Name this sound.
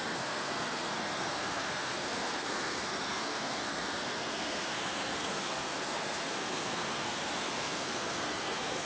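rapids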